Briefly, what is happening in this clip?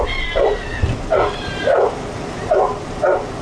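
A dog barking over and over in runs of quick barks.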